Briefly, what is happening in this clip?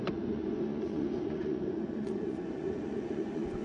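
A loud, steady machine drone.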